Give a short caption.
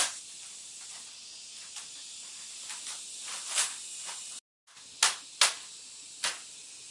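Split bamboo strips clacking and snapping against each other as they are pulled and worked into a woven mat. The sharp clicks come one at a time and in quick groups, over a steady high hiss.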